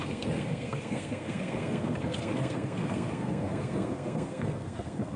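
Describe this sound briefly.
Steady low rumble and water noise aboard a small boat under way on a lake, with a few faint knocks.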